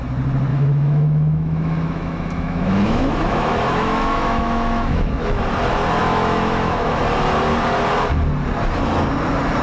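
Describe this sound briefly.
Ford 6.8L Triton V10 accelerating hard under full throttle.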